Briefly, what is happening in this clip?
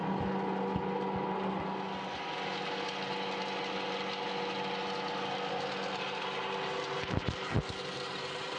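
Stainless-steel hammer mill (Fitz mill) running while it grinds dried herb leaves: a steady motor hum with scattered knocks from the material.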